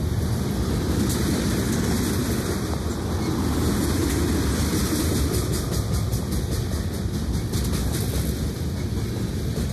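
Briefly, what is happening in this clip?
Norfolk Southern freight train's cars (covered hoppers, boxcars and tank cars) rolling past close by: a steady loud rumble with wheels clicking over the rail joints.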